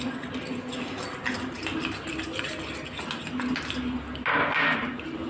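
Metal spoon scraping and clinking lightly against a small bowl as dry maida and cornflour are stirred together, with two louder knocks in quick succession near the end.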